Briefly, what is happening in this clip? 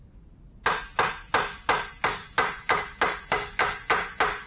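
Hammer tapping on the head gland of a steel hydraulic cylinder clamped in a vise.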